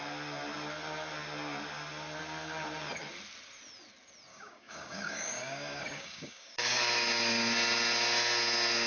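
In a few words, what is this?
jigsaw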